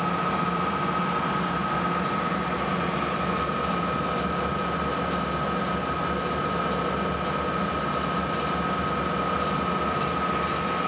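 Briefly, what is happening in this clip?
Bear R150 150-litre planetary mixer running steadily with its wire whisk in an empty bowl: an even motor-and-gearbox hum with a steady high whine.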